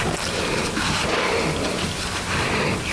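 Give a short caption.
Shop rag being pushed and rubbed through the bore of a drum-brake wheel cylinder held in a vise: faint, soft cloth-on-metal rubbing in a few short strokes, wiping out the freshly honed bore.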